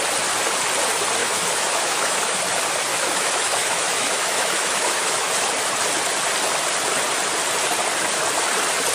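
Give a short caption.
Valley stream running steadily: an even, unbroken rush of flowing water.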